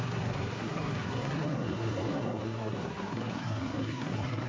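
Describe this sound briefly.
Gator utility vehicle engine running while driving along a dirt trail, with knocks and rattles over bumps.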